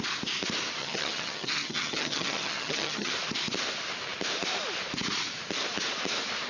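Aurora firework battery firing a rapid barrage of shots: many sharp bangs over a dense crackle from the bursting stars. It cuts off suddenly near the end.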